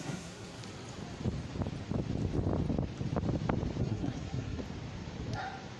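Wind buffeting a phone microphone: an irregular low rumble that swells about one and a half seconds in and eases off near the end.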